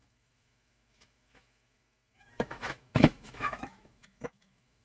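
A quiet room, then about halfway through a short run of knocks and one louder thump, and a last click a moment later: a person moving about and handling gear.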